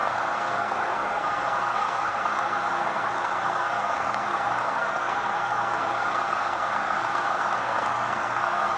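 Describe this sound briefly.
Lagun manual knee mill running under load.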